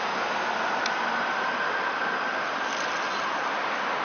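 Flexity Outlook streetcar running along its track, a steady rolling rumble and hiss mixed with street noise. A few faint high clicks come about three seconds in.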